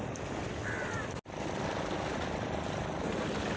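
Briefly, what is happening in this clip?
Steady wash of sea water and wind around the rocks of a breakwater.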